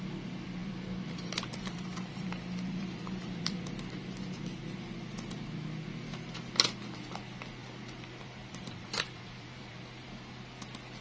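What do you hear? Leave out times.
Light crinkles and small scattered clicks of a thin plastic-bag sheet being handled and worked by hand.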